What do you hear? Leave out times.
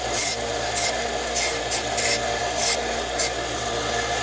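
Small bench belt sander running steadily while 3D-printed TPU parts are pressed against the belt, with irregular scratchy rasps as each part touches the belt.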